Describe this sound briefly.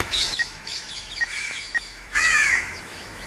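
Crows cawing.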